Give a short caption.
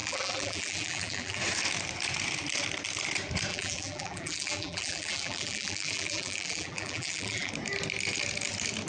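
A mesh net dragged through a pond mat of floating water hyacinth: irregular rustling and crackling of wet plants and stirred water.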